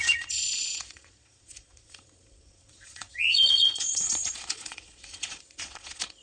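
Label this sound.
bird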